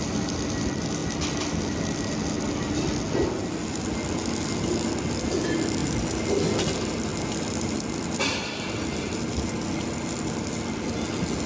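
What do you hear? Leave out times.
Arc welding of the circumferential seam on a steel gas cylinder as it turns in a fixture: a steady crackling sizzle from the arc, with a few sharp clicks and clinks.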